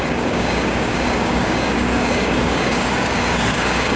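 Steady, even background noise, like distant traffic ambience, with faint steady tones underneath.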